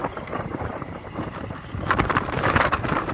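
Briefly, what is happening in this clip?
Hidromek 410 LC UHD excavator working.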